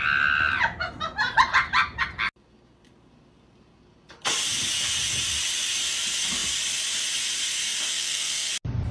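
Electric rice cooker venting steam: a loud, steady hiss that starts suddenly about four seconds in and cuts off about four seconds later. Before it, voices and laughter for about three seconds; after it, a low steady hum.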